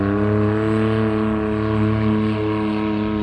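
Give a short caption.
Straight-piped Can-Am Maverick X3 Turbo's three-cylinder turbo engine with an HMF straight-pipe exhaust, pulling hard.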